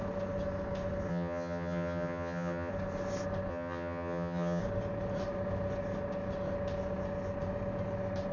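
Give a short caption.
Cat backhoe loader's diesel engine idling steadily, with faint clicks and scrapes as a twist-to-connect hydraulic coupling is screwed onto the auxiliary line by hand.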